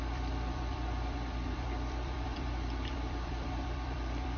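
Steady low background hum, with a few faint clicks of a metal fork against a bowl in the second half.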